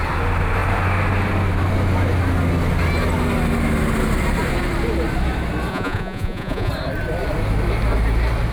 Sec., Douyuan Rd., Erlin Township - At the intersection
At the intersection, Entrance in traditional markets, Traffic Sound, Zoom H4n+ Soundman OKM II
Erlin Township, Changhua County, Taiwan, January 2014